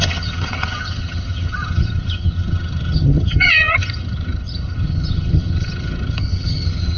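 Weakened stray orange tabby cat giving one short meow a little before the halfway point, over a continuous low rumble.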